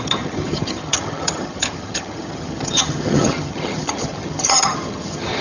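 Light metallic clicks and ticks as the metal timing-belt drive sprocket is worked loose and slid off the crankshaft of a Yamaha F225 outboard powerhead by hand, with a brief cluster of ringing clinks about four seconds in.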